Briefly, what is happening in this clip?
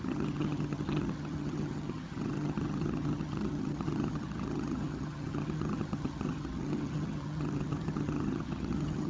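Domestic cat purring, a steady, continuous close-up purr.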